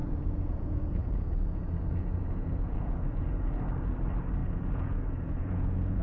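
Car driving along a road, with a steady deep rumble of engine and tyre noise and a faint steady engine drone under it.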